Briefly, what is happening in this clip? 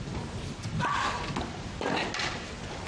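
Tennis rally.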